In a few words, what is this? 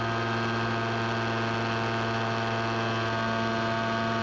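model airplane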